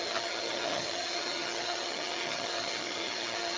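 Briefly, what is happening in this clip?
Electric mixer running on high speed, a steady motor whine, whipping heavy cream in a bowl.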